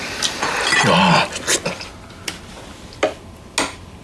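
Metal spoons tapping and clinking against ceramic rice bowls: a few sparse sharp clicks, with a brief murmur of voice about a second in.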